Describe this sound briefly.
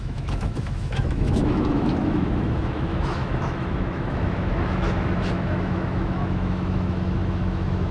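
A vehicle's engine running steadily, with scattered clicks and knocks over it.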